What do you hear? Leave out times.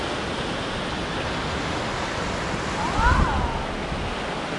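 Sea waves washing on the shore, with wind buffeting the microphone.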